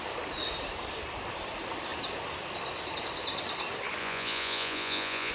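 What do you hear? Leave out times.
Outdoor jungle ambience: a steady rushing background noise.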